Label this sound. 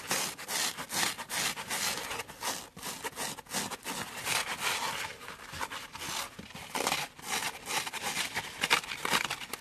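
sponge scratching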